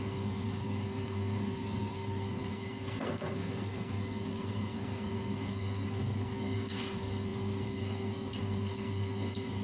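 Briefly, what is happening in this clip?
Breaded banana fritters on skewers sizzling steadily in hot oil in a wok.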